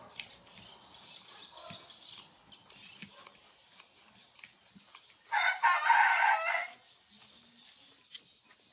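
A rooster crowing once, a loud call of just over a second a little past halfway, over faint eating noises.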